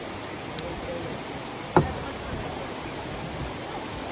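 Steady rush of a shallow river running over a rocky bed, with faint voices of people nearby. A single sharp thud about two seconds in.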